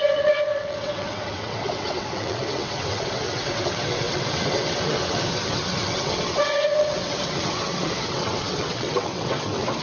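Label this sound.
steam train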